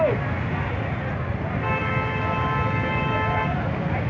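A vehicle horn blows one steady note for about two seconds, starting a little before halfway, over crowd and traffic noise. A brief shout comes at the very start.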